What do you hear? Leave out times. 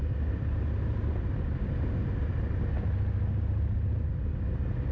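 Harley-Davidson Fat Boy 114's Milwaukee-Eight V-twin running through Vance & Hines exhaust while riding, a steady heavy low rumble with road and wind noise. The recording is overdriven from too high a mic gain, so the sound is distorted and smeared.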